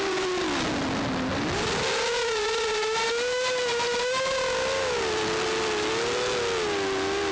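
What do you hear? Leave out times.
Walkera F210 racing quadcopter's four brushless motors and propellers whining, recorded by the camera on board.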